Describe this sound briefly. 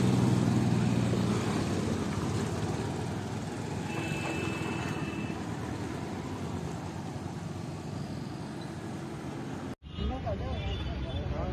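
Road traffic noise from motor scooters, motorcycles and autorickshaws passing on a city street, heard in several short edited stretches.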